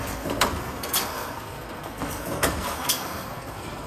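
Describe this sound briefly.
Automatic wire mesh panel welding machine running through its weld cycle.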